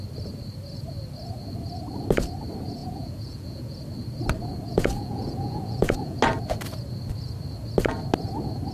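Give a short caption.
Sharp, brief clicks or knocks at irregular intervals, about fifteen of them, over a low steady background noise.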